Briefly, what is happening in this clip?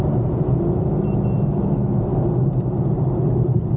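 Steady in-cabin road noise of an Infiniti M37S cruising at highway speed: a low, even rumble of tyres, road and its 3.7-litre V6.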